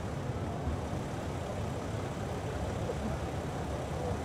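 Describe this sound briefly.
Steady street noise with the low, even rumble of vehicle engines running.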